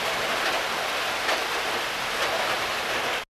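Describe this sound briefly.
A steady, even hiss at a constant level.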